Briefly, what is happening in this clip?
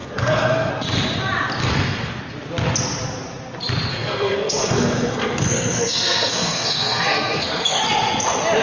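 Basketball game on a hardwood gym floor: the ball bouncing as it is dribbled, sneakers squeaking in quick short squeals, and players' indistinct shouts, all in the reverberant space of a large gym.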